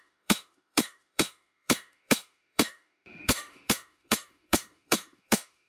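Semi-automatic pistol fired in a rapid string, about fourteen sharp shots at roughly two a second, with a slightly longer pause a little past halfway. A faint ringing tone hangs between the shots.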